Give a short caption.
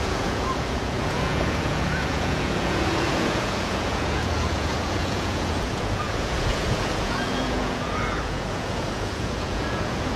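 Steady wind and water noise, an even rush with no distinct events.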